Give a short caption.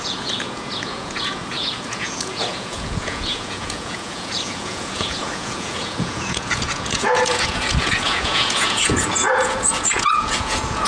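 Miniature pinscher gnawing and chewing a stick, with scattered clicks and crunches.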